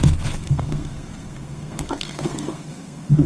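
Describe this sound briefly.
Quick, irregular small clicks and taps, like keys being typed or small objects handled on a table.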